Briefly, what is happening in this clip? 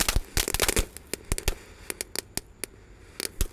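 Jumbo crackling fountain firework going off from a hole in the ground.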